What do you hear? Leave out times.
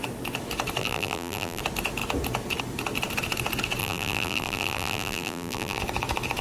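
Rapid runs of key presses on two Gateron Ink Black Silent linear switches in a carbon plate, one lubed with liquid Teflon and one stock: soft, damped clacks in quick bursts with short pauses between. A high ring rides on the presses, which the uploader puts down to the stock switch's springs ringing like bells, where the lubed switch's spring is silent.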